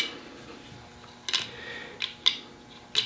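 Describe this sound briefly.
Workbench handling sounds.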